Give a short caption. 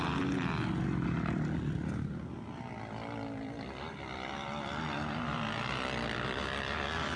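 Motocross dirt bike engines revving, the pitch rising and falling with the throttle.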